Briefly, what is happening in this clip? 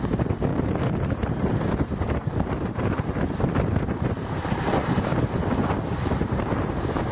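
Wind buffeting the microphone, over the low rumble of a heavy-haulage lorry's diesel engine moving a low-loader trailer.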